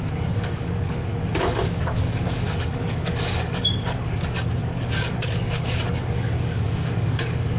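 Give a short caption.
Hands handling and fitting parts back into an opened laptop: scattered small clicks and taps.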